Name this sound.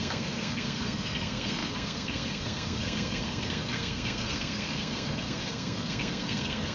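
rushing noise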